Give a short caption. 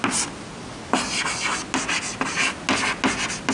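Chalk writing on a blackboard: a sharp tap of chalk.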